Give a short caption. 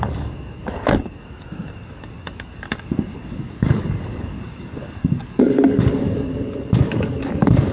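Small fireworks fixed to a quadcopter drone's arms pop and crackle irregularly.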